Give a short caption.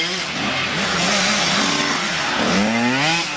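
Small dirt bike engines revving in a race, their pitch rising and falling with the throttle.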